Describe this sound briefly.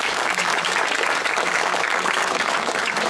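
A crowd of onlookers applauding steadily: many hands clapping together.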